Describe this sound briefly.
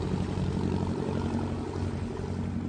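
Small river cruiser's engine running at low speed, a steady low drone that grows louder as the boat comes close and passes.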